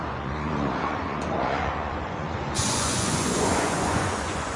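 Coach's engine running, with a sudden steady hiss of compressed air from the bus's air system starting about three seconds in.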